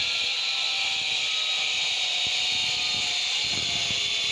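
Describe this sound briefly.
Angle grinder with a diamond blade cutting a ceramic tile.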